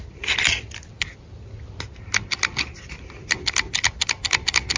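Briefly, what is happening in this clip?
Metal clicks of an unloaded Taurus GX4 striker-fired pistol being worked: slide and action clicks.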